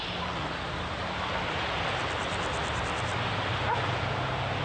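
Wind buffeting the microphone over open-air background noise. A low steady hum comes in about three seconds in, and there is one short, distant call about four seconds in.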